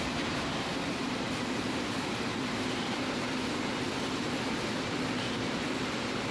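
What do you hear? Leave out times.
Seoul Line 7 subway train pulling in along the platform screen doors and braking to a stop, its motor whine falling in pitch.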